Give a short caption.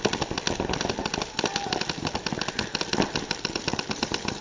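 Paintball markers firing a rapid, continuous stream of shots, dense cracks overlapping with no gaps.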